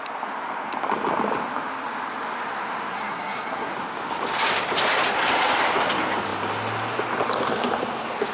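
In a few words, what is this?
car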